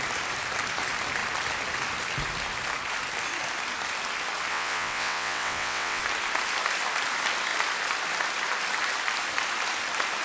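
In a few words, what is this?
applause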